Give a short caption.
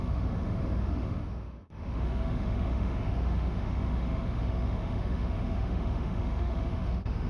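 Helicopter engine and rotor noise heard from inside the cabin in flight: a loud, steady drone with a deep low throb and a thin steady whine.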